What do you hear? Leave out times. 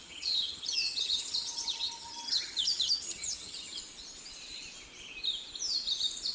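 A chorus of small birds chirping.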